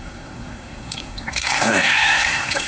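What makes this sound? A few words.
water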